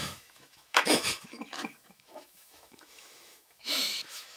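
Stifled laughter after a punchline: a few breathy snorts and puffs of air, with a louder voiced burst about a second in and a hissing exhale near the end.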